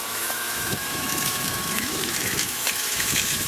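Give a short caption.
Linde forklift's engine running while it handles a heavy truck axle on its forks.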